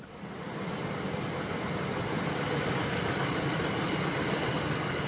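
MBTA commuter rail train passing at speed: a steady rumble of wheels on rail that builds over the first second or so and then holds.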